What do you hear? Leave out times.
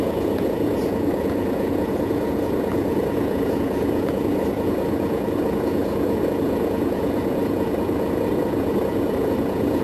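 Mercedes-Benz Citaro facelift city bus idling steadily at a stop, its rear-mounted diesel engine running with an even hum.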